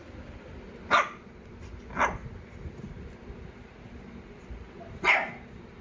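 Shih Tzu puppy barking three short times, the first two about a second apart and the third some three seconds later.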